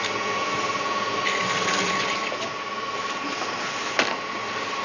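Tap water running into a stainless steel sink while hands are washed under it, a steady hiss.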